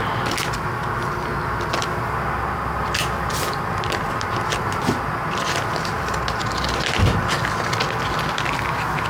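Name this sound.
handling noise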